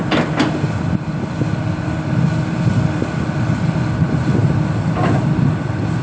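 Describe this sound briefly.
Komatsu PC300LC-7L excavator's SAA6D114E-2 turbo diesel engine running steadily.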